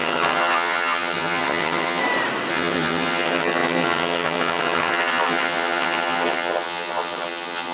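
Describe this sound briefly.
Small waves washing and lapping on a choppy sea.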